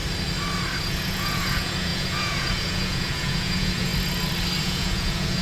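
A U-4 jet (military Gulfstream IV) taxiing, its two Rolls-Royce Tay turbofans running at low power: a steady low rumble with a thin, faint high whine. Three short falling chirps sound about a second apart near the start.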